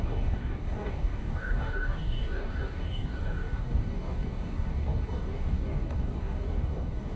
大安站, 信義路四段, Taipei City - walking into the MRT station
Away from the main road, into the MRT station